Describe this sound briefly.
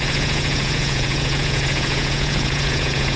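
Robinson R44 helicopter's engine and rotors running steadily in flight, heard from inside the open-doored cabin with a strong steady low hum under a wide rushing noise.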